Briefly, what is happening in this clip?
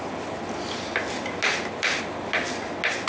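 Kitchen knife chopping fresh mint on a plastic cutting board.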